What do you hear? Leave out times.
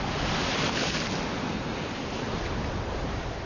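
Heavy North Sea surf washing and breaking on the rocks below, with wind buffeting the microphone.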